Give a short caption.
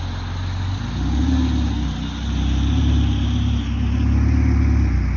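A Ferrari V12 revving hard.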